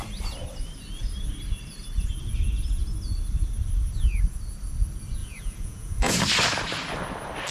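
A .204 Ruger Savage 110 bolt-action rifle fired once about six seconds in, a sharp crack that rings off briefly. About a second and a half later comes a second, fainter sharp crack with a long trailing decay. Faint bird chirps and a low wind rumble come before the shot.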